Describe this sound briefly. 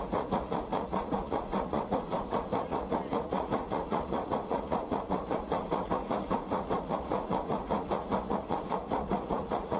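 Hammond Lumber Co. No. 17 steam locomotive's exhaust chuffing from the smokestack while the engine works under way.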